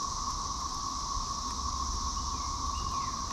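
Insects droning steadily in two high bands. A few short falling bird chirps come in the second half, and there is one light click near the start.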